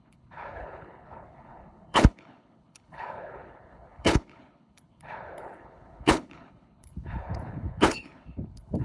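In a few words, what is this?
pistol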